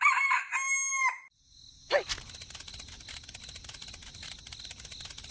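A rooster crows, three loud notes with the last one held. About two seconds in, a small motor starts with a rapid, steady ticking and a faint high whine.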